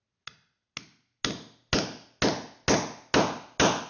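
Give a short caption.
Hammer striking a steel setting tool to drive the expander plug of a drop-in concrete anchor set in a garage floor slab.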